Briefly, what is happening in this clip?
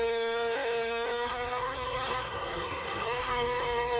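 A 600cc micro sprint car's motorcycle engine running hard at high revs, heard from the cockpit.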